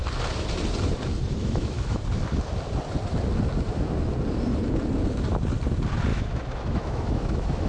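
Wind buffeting the microphone of a skier moving downhill, a loud, unbroken rumble, with the skis scraping over groomed snow underneath.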